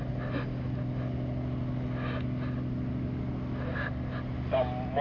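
A steady low mechanical hum at a constant pitch, with a brief voice near the end.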